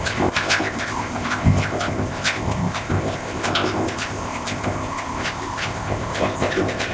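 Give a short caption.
Water-wheel-driven mill gearing running: shafts and belt pulleys turning with a steady low rumble, irregular clacking knocks, and a faint steady whine.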